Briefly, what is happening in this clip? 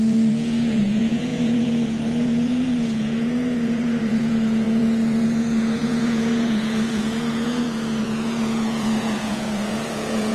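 Pro Stock pulling tractor's turbocharged diesel engine held at full throttle, a steady high note under load.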